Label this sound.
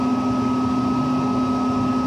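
flow bench motor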